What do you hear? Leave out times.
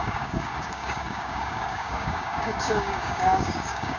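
Open-air ambience: a steady hiss with irregular low rumbling from wind on the microphone, and faint distant voices.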